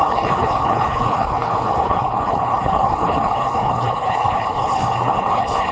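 Steady rush of wind buffeting a bike-mounted camera's microphone, with tyre and road noise, during a fast road-bike descent of a mountain pass.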